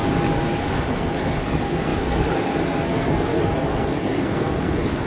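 Airliner cabin noise: a steady roar of engines and air with a constant high whine and a lower steady tone over it.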